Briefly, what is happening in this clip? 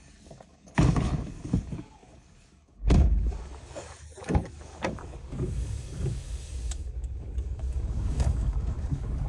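Car door clunks.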